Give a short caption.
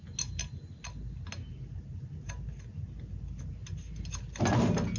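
Metal parts being handled on a steel workbench: a gasket and a steel flange are fitted against a turbocharger's turbine inlet flange. Scattered clinks, taps and scrapes of metal on metal, with louder knocks a few times over a low steady hum.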